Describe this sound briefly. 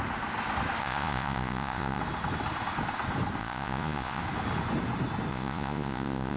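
Shantui DH17 crawler bulldozer running under load as it pushes soil with its blade.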